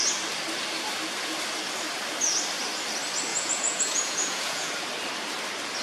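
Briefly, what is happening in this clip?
Steady outdoor hiss with a small bird's high, thin chirps.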